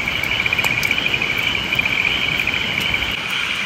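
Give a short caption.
Crickets chirping steadily in a continuous pulsing trill.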